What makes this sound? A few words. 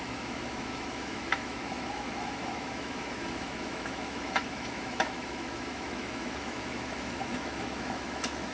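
pan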